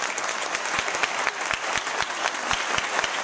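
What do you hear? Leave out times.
Congregation applauding: many people clapping steadily in a church.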